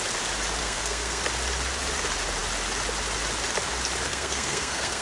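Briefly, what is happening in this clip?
Steady rain falling in an even hiss, with scattered sharp ticks of drops striking close by and now and then a faint low rumble.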